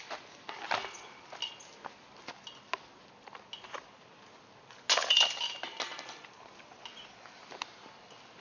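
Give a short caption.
Putted discs striking the metal chains of a disc golf basket.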